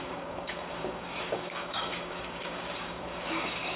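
Tableware clinking as shrimp are eaten: several sharp clicks of a spoon and plates on ceramic, the loudest about two seconds in, with softer rustling as shells are peeled by hand near the end.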